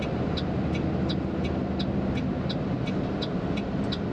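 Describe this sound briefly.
Inside a truck cab.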